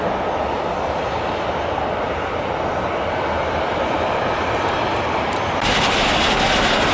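Jet airliner engine noise, a steady broad rush. A little over five and a half seconds in it turns abruptly louder and harsher, and it cuts off sharply at the end.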